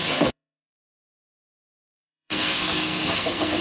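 Ground roe deer meat sizzling as it browns in an aluminium frying pan, stirred with a wooden spatula. The sound cuts out completely for about two seconds soon after the start, then the steady sizzle returns.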